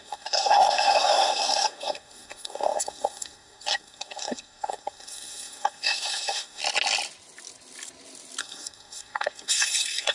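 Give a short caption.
Gloved hands scrubbing and wiping the metal housing of a Bosch warm-up regulator with a scouring pad and paper towel: faint bursts of rubbing and scraping, with a few sharp clicks between them.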